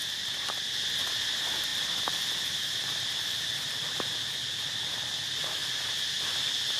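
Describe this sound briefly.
Steady, high-pitched chorus of insects droning without a break, with faint scattered ticks underneath.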